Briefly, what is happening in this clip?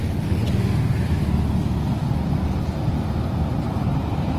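Road traffic.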